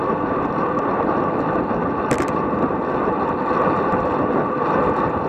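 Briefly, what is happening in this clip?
Road bicycle riding fast: steady wind rush over the microphone and tyre noise on the asphalt, with a faint steady hum and a few sharp clicks and rattles from the bike.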